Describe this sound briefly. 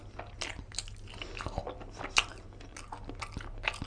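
Close-miked eating of rice and mutton curry by hand: steady chewing and wet mouth smacking with many small sharp clicks, and fingers squishing through curry-soaked rice, over a steady low hum.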